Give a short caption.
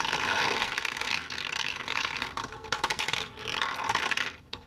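Small metal slingshot pellets rattling and clicking as they roll through a 3D-printed plastic marble machine.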